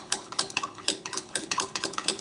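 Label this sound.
stirring rod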